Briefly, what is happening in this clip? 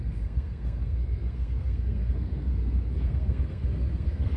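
Freight train's air horn sounding a chord in four blasts for a grade crossing.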